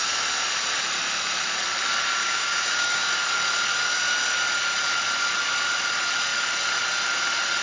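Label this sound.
core drill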